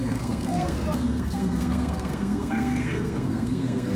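Indistinct chatter of several visitors, children's voices among them, over a steady low hum.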